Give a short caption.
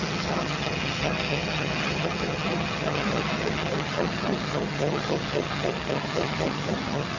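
Steam locomotive and train close by: a loud, steady hiss of steam.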